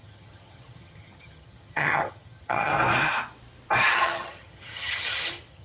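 A man's coughs and hard breathing: a sharp cough about two seconds in, a rough breath, a second sharp cough, then a long breath that swells and fades near the end.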